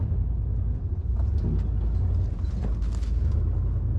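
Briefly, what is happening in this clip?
Pickup truck driving up a rough dirt road, heard from the open bed. There is a steady low rumble, and the bed and ladder rack rattle and knock over the bumps.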